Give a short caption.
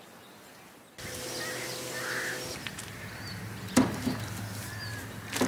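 Power tools cutting into a van's steel body panel.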